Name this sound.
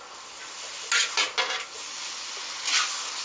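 wok stirring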